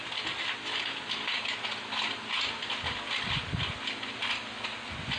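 Plastic 3x3 Rubik's cube being twisted by hand, its layers clicking and clacking in quick, irregular turns. A low rumble comes in about halfway and again near the end.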